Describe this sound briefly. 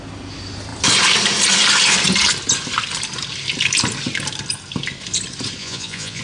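Water splashing as hands swish cut green beans in a glass bowl in a stainless steel sink.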